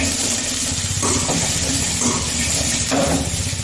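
Potato and cauliflower pieces sizzling in oil in a metal kadhai while being stirred with a metal spatula, which scrapes and knocks against the pan about four times, roughly once a second.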